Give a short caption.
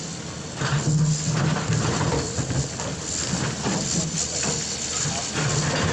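Caterpillar 329 hydraulic excavator digging into a rocky earth bank: its diesel engine runs with a steady low drone that swells repeatedly as the hydraulics take load, over frequent knocks and clatter of rock and soil from the bucket.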